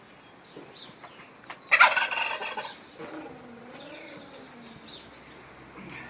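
A loud, rapid rattling animal call about two seconds in, lasting about a second, followed by a lower wavering call.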